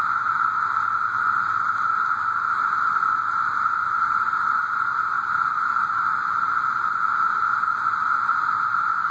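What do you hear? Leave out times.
Dense chorus of cicadas in the trees: one steady, unbroken, mid-pitched drone that neither rises nor falls.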